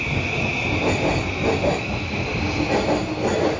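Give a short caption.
JR East E235 series electric train accelerating away from the platform. A high electric whine rises in pitch, with a steady clacking of wheels over rail joints that comes quicker as the train gathers speed.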